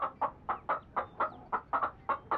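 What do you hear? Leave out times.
Hen clucking.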